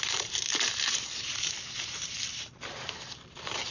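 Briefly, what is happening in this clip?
Hands crushing and rubbing dry floral foam dusted with baby powder and gym chalk: crisp crackling and crunching in bursts, with short pauses between handfuls.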